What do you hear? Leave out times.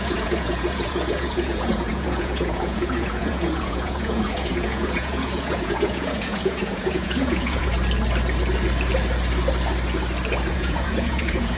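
Air-driven sponge filter bubbling in a fish tank: a continuous trickling, gurgling water sound over a steady low hum.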